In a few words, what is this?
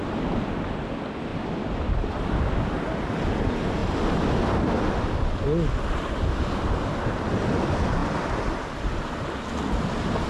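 surf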